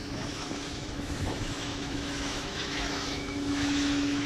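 Skis sliding and scraping over groomed snow, in hissing patches, over a steady mechanical hum at one pitch that grows louder a little before the end.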